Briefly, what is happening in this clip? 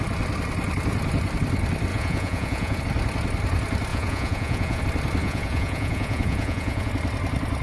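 Boat engine running steadily at a low, even pitch, heard from on board.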